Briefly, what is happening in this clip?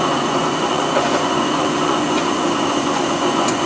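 CCI Citron surface grinder running, its motors giving a steady hum of several tones.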